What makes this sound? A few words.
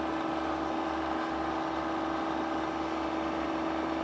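tractor engine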